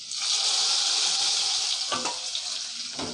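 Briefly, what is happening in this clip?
Hot oil tempering of mustard seeds, cumin, dried red chillies and shallots poured onto mashed greens and lentils.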